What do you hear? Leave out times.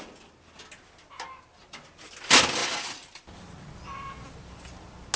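Rustling and handling noise from climbing a papaya tree.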